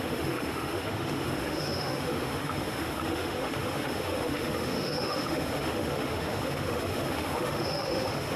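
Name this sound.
simmering curry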